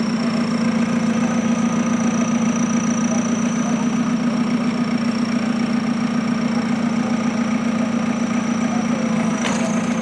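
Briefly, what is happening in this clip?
Backhoe loader's diesel engine running steadily while its digging arm works a trench, with a thin high whine above it and a few knocks.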